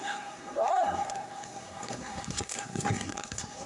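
Two drawn-out shouts, each rising then falling in pitch, one at the start and one about a second in, followed by a run of irregular short knocks or taps in the second half.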